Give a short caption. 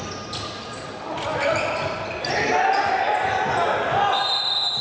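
Handball game sounds echoing in a large sports hall: the ball bouncing on the wooden court, with players and spectators shouting throughout.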